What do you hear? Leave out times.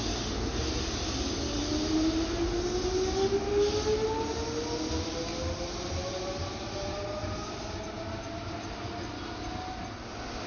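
Meitetsu electric train moving under power.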